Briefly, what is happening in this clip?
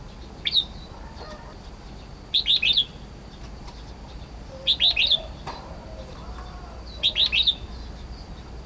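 Red-whiskered bulbul calling.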